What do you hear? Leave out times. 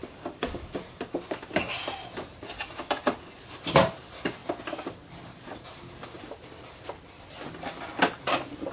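Plastic parts of a shop dust extractor being handled, fitted and pressed into place: irregular knocks, clicks and rubbing.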